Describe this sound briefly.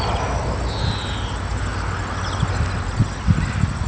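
Field insects chirping in high, pulsing trills.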